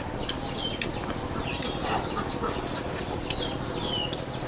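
Birds chirping: short, high notes that slide downward, repeated every second or so, with a few sharp clicks in between.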